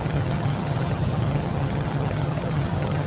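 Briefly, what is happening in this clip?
Outdoor background of steady low noise.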